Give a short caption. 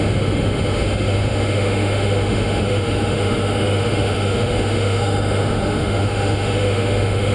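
Falcon XP single-seat ultralight's engine and propeller running steadily in flight, an unchanging drone with wind noise over it.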